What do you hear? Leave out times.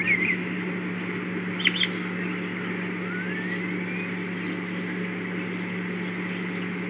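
Small birds chirping a few times, with two short rising whistles, over a steady low hum.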